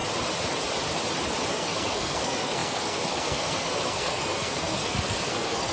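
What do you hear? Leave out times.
Loud, steady rush of a waterfall, a continuous wash of falling water with no breaks.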